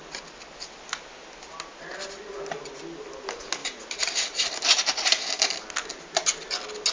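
Kitten's claws scratching and clicking on the rim of a cardboard box: a few faint ticks at first, turning into a busy run of scratches about halfway through.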